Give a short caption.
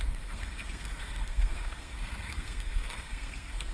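Double-bladed kayak paddles dipping and splashing in calm water, with wind rumbling on the microphone.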